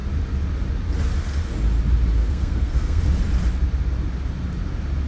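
Steady low rumble of a Bombardier MultiLevel commuter train running on the rails, heard from inside the coach.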